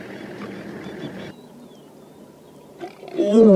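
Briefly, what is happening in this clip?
Male lion roaring.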